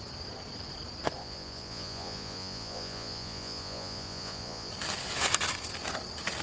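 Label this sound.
insects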